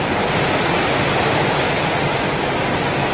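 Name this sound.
rain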